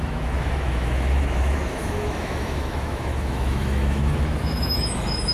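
Steady low rumble of city street traffic with a tram passing. A thin, high-pitched whine comes in near the end.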